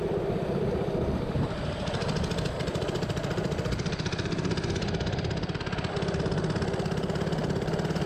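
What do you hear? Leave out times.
97cc Baja mini bike's small single-cylinder engine running under way, with a steady drone that rises and falls a little as the throttle changes.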